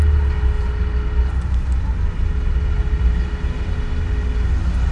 Binckhorst, Laak, The Netherlands - Dialtone
dialtone of phone in phone booth recorded with DPA mics and Edirol R-44
2 March 2012, 17:30